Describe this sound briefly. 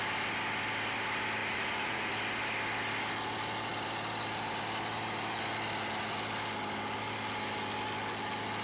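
Diesel engine of a heavy Kirovets articulated tractor running steadily at a constant pitch with no revving.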